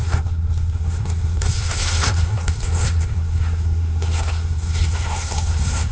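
Rustling and scraping of a cardboard box being handled, in two bouts, over a steady low hum.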